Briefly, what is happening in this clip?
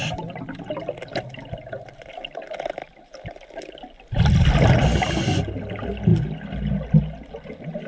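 Scuba diver's exhaled bubbles from the regulator, heard underwater: gurgling, rumbling bursts that come and go with each breath, three of them loud, with quieter stretches between.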